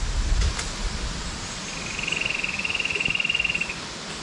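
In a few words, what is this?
sticks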